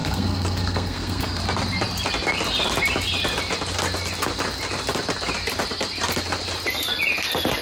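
Outdoor early-morning ambience of irregular light taps and ticks, with a few short bird chirps about three seconds in and again near the end.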